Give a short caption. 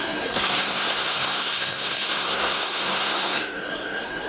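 110-volt Lincoln Electric MIG welder laying welds along a door-skin support panel.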